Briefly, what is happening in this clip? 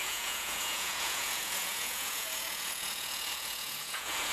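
A wooden disc turning on a wood lathe while a hand chisel scrapes and shaves it into a chakla rolling board: a continuous rasping hiss of cutting wood that swells and eases, over a low machine hum.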